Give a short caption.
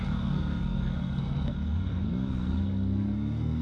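An off-road vehicle's engine revving up and down again and again while it is driven along a rough dirt trail.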